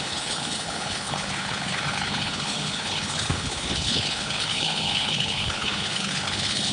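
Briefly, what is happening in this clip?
A small petrol engine of a garden power tool runs steadily throughout, its pitch wavering slightly up and down.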